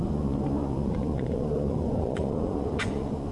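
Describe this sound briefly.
Steady low outdoor rumble with a few sharp metallic clicks of hands working a K98k Mauser rifle's bolt and action between shots.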